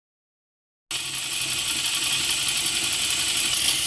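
Ducati Scrambler 800's air-cooled L-twin engine running at idle, cutting in suddenly about a second in, with a fast mechanical ticking clatter over its steady note.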